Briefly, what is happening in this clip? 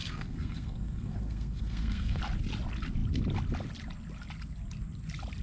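Shallow muddy water splashing and sloshing as a barefoot person wades through it, handling woven bamboo trap screens.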